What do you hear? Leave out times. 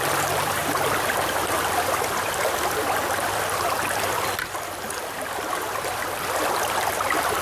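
Shallow stream running over riffles in a steady rush of water.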